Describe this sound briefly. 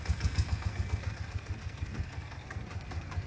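Three-wheeled tractor dump truck's single-cylinder diesel engine running with a fast, even chugging beat.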